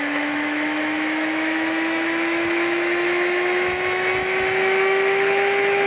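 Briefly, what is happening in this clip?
2.2 kW water-cooled CNC spindle motor run from a Huanyang VFD.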